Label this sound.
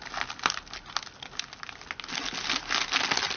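bubble mailer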